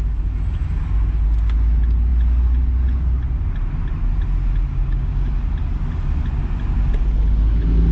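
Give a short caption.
Car driving, heard from inside the cabin: a steady, heavy low rumble of engine and road noise.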